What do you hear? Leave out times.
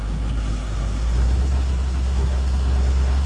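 Lifted Jeep Cherokee's engine running, its pitch shifting up and down as it moves along the trail.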